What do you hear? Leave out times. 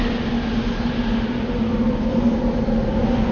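A steady low drone with a constant hum, unchanging throughout.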